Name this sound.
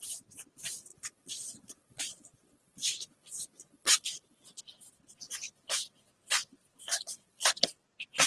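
trading cards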